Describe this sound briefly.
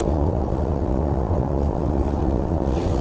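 Steady low rumble of distant airport ground machinery: de-icing trucks running around a parked airliner.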